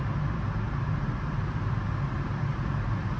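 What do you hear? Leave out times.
Steady road noise inside a car's cabin while driving at speed through a road tunnel: a low tyre and engine drone that holds even throughout.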